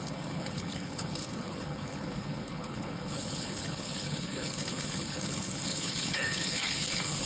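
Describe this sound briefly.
Wagyu–Welsh Black cross chuck steak searing in a hot cast iron skillet, sizzling steadily.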